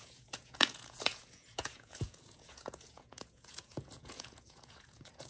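Fluffy homemade slime being squeezed and stretched by hand, giving off irregular sticky pops and crackles.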